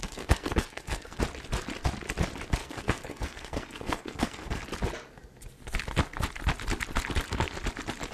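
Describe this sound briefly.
Close-miked ASMR tapping: fast, dense taps and scratches on an object, in long runs with brief pauses.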